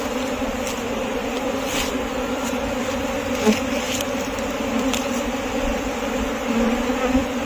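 A swarm of Indian honey bees (Apis cerana indica) buzzing: a steady, dense hum of many wings, with a few faint ticks.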